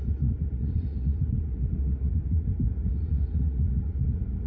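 Container freight train of Koki 100-series wagons rolling past, heard as a low, uneven rumble with irregular thumps from the wheels on the track.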